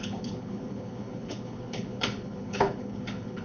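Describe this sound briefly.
Scattered clicks and knocks of a hand screwdriver and plastic parts as a pedal is screwed onto a Cubii Jr under-desk elliptical.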